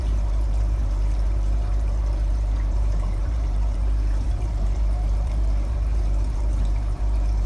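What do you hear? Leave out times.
Steady flow of water in an aquarium, as from a filter return splashing into the tank, over a steady low hum.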